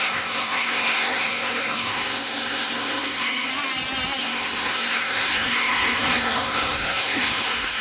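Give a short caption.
Radio-controlled outrigger and hydroplane model race boats running flat out on the water: a steady, high-pitched motor whine whose pitch wavers up and down.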